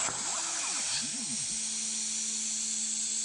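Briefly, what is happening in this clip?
Plasma cutter torch cutting steel plate: a steady, loud hiss of the arc and its air jet.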